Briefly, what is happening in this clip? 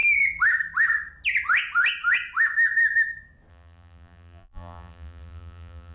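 White-rumped shama (murai batu) singing loud, varied phrases: clear whistles and falling glides that run into fast strings of short notes, in bursts with brief pauses between them.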